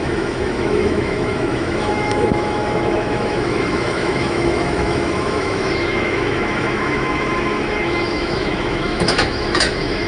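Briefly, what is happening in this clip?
Steady whirring of an equipment shelter's air conditioning and cooling fans.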